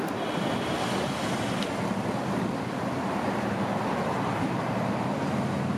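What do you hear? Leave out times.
Steady road traffic and tram noise at a street-side tram stop: the running hum of a Utsunomiya Lightline tram mixed with passing cars.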